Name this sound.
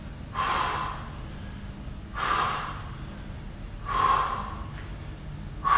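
breathing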